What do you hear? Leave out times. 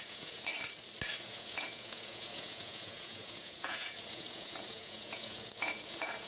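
Garlic, onion and chopped siling labuyo (bird's-eye chilies) sizzling steadily in hot oil in a wok, with short clicks and scrapes of a spoon against the metal as they are stirred.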